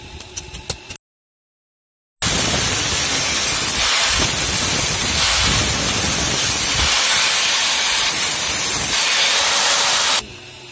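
Angle grinder with a cut-off disc cutting into a steel bearing ring: a loud, steady hiss for about eight seconds that stops abruptly. It is preceded by a few sharp metallic clicks.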